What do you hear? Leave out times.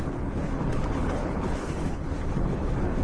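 Yamaha Majesty 155 scooter being ridden: its single-cylinder engine running under a steady, loud wind rumble on the microphone.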